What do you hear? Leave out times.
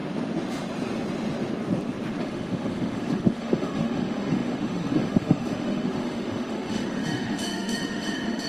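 Railroad passenger car rolling along the track, a steady rumble with a few clunks.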